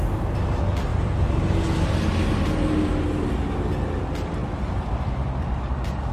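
Steady low rumble of passing road traffic, with one vehicle's engine note coming through about one to two seconds in and a few faint clicks.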